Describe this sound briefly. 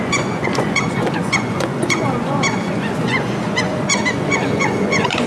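Loud, harsh bird calls like crow caws.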